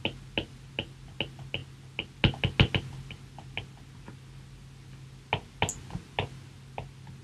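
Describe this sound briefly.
Stylus tip tapping and clicking on a tablet screen while writing by hand.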